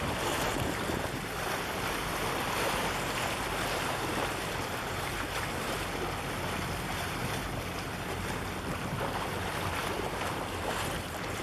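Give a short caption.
Sea waves washing and splashing among concrete breakwater tetrapods, with wind buffeting the microphone.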